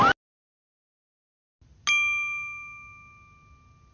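Roller coaster riders screaming, cut off abruptly into silence; about two seconds in, a single bright chime strikes and rings away over about two seconds, the sting of a channel intro logo.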